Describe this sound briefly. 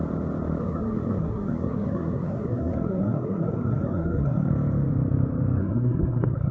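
Dirt bike engine running as the bike is ridden.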